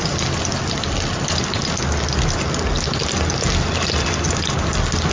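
Bay leaves frying in hot refined oil in an electric cooker's metal inner pot on its sauté setting: a steady sizzle with many small scattered crackles.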